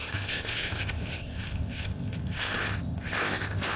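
Paper seed packet crinkling and rustling as it is handled and opened, with two louder bursts of crinkling near the end.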